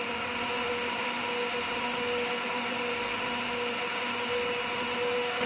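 Electric mixer-grinder jar running steadily at full speed, blending frozen strawberries, banana and milk into a smoothie: a loud, even motor whine that holds one pitch.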